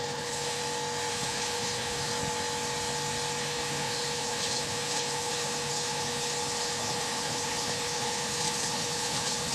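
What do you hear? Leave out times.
Kärcher HD 5/15 C pressure washer running under load, its electric motor and pump giving a steady whine, while the lance sprays water at high pressure with a constant hiss. This is the machine's test run after a pump repair.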